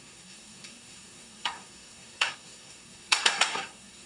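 Utensil clinking and scraping against a skillet on the stove, in two single clicks and then a quick cluster of several, over a faint steady hum.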